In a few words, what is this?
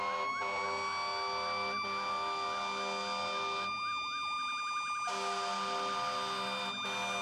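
siren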